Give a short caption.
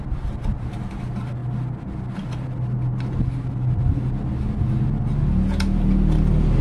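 Plastic squirrel-cage blower wheel of an air cooler being handled and fitted onto its motor shaft: scattered light clicks, knocks and rubbing.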